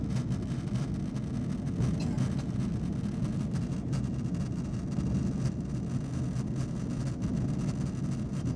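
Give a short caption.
Airliner cabin noise in flight: the jet engines and the rush of air past the fuselage, heard from inside the passenger cabin as a steady, even low drone.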